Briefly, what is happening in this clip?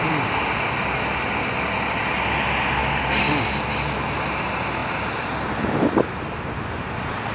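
Street traffic.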